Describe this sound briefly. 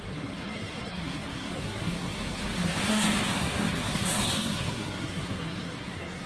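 SNCB class 27 electric locomotive and its passenger coaches running in along the platform.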